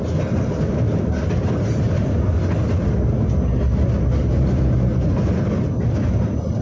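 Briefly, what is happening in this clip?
Cabin noise of a KTM-28 (71-628-01) tram running at speed: a steady low rumble of the wheels and running gear on the rails.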